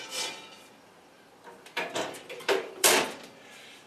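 The ring of a cast iron skillet set on an oven rack fades out, then a few knocks and a loud clank just after three seconds in as the enamelled cookstove's oven door is shut.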